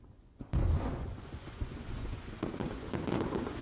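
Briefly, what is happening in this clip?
Fireworks.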